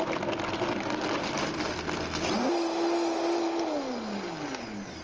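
Countertop blender motor starting up and running loud, blending a coconut-milk drink. Its whine steps up in pitch about two and a half seconds in, then falls steadily as the motor winds down.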